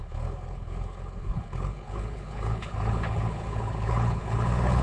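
Diesel engine of a JCB 3DX backhoe loader running steadily as the machine drives closer, getting louder from about halfway in.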